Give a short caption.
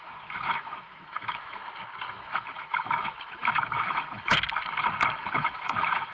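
Fast, muddy floodwater rushing around a kayak, with scattered paddle splashes and knocks.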